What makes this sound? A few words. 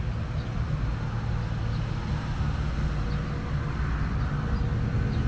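vehicle engine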